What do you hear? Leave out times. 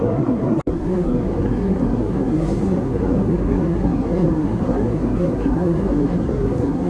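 Jet airliner cabin at cruise: the steady drone of the engines and rushing air.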